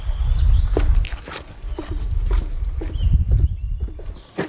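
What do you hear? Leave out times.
Songbirds chirping against a fluctuating low rumble of wind on the microphone.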